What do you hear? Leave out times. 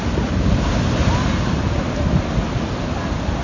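Heavy surf on a sandy beach.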